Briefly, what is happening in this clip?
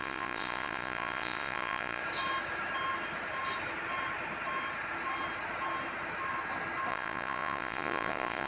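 XCMG XLC250 crawler crane's warning beeper sounding in fast, evenly repeating beeps as the crane works and slews, over the steady running of its diesel engine and hydraulics.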